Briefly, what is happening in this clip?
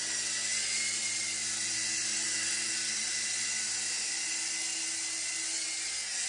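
Small Silverlit RC toy helicopter in flight, its electric motor and rotor giving a steady high-pitched whine that wavers slightly in pitch.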